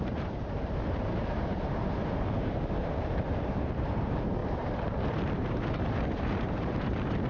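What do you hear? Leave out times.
Wind buffeting the microphone over the steady rumble of a moving train.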